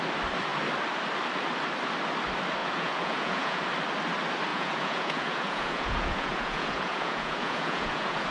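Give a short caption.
Wind on an outdoor microphone: a steady rushing hiss.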